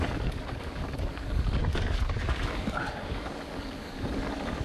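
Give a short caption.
Mountain bike riding down rocky desert singletrack: wind buffeting the microphone with a heavy low rumble, tyres crunching over gravel and rock, and the bike rattling with many short clicks over the bumps.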